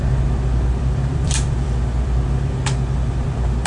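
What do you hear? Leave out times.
About five faint, sharp clicks at irregular intervals: fingernails tapping on a tablet's touchscreen while a login is typed in. A steady low hum runs underneath.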